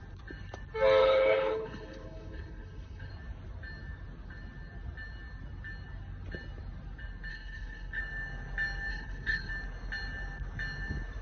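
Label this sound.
locomotive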